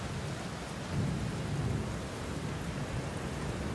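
A low, steady rumble that swells a little about a second in.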